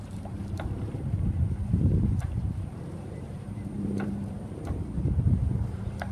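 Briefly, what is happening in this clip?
Hoveround MPV5 power chair's heavy-duty drive motors running with a steady low hum as it drives on concrete.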